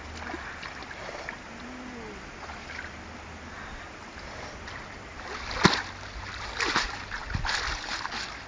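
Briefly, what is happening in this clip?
Shallow stream water sloshing and splashing as a woven bamboo basket of grubs is dipped, stirred by hand and swished to rinse them.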